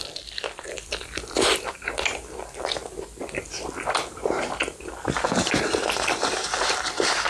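A person biting into and chewing a Korean rice burger (pressed-rice bun with a Korean barbecue patty) close to the microphone: a run of short crunches and mouth sounds, the sharpest about one and a half seconds in.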